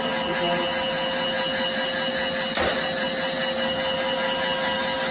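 Roomba robot vacuum running with a steady mechanical hum and a faint held tone. One sharp click about halfway through.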